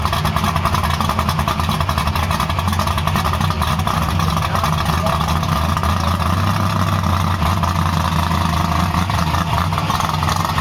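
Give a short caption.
Fox-body Ford Mustang's 5.0 V8 idling and running at low speed while the car creeps along. The engine note is steady and rises slightly a couple of times.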